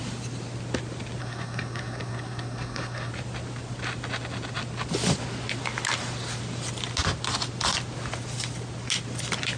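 A few sharp clicks and taps of paint pens being handled on a desk, scattered through the second half, over a faint steady low hum.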